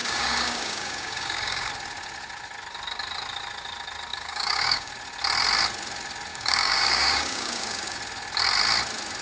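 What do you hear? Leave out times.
Overhauled Weichai diesel engine running on its test run.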